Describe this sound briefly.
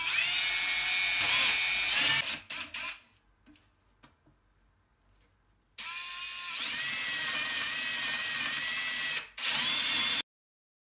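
Ryobi brushless cordless drill boring holes through a painted wooden board.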